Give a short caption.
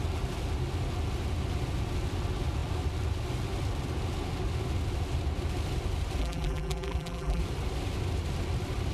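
Steady road noise heard inside a dual-motor Tesla's cabin at highway speed in heavy rain: a low rumble of tyres on wet pavement with the hiss of rain and spray on the car, unchanging throughout.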